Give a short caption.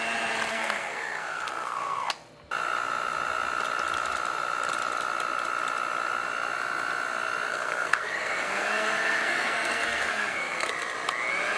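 Electric hand mixer whipping mascarpone cream in a glass jar.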